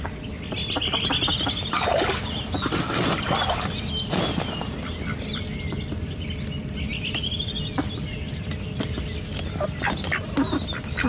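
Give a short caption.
Live hen decoy duck quacking.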